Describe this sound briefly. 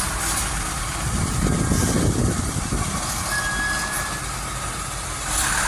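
Diesel engine of a light dump truck running as it manoeuvres, swelling louder several times as it is revved, with other heavy diesel machinery running alongside.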